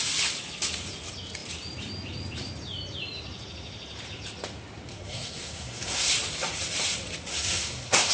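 Long-handled straw broom swishing over a cement floor in repeated strokes. A bird chirps a short run of quick falling notes about one and a half to two and a half seconds in, over a low steady hum.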